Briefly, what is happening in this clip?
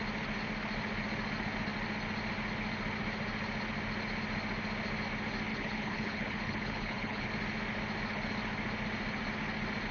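Heavy equipment engine idling steadily, a constant hum with no revving or change.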